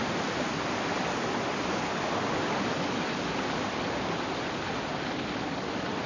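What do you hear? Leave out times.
Big-volume river rapids: heavy whitewater rushing steadily, a dense continuous rush with no breaks.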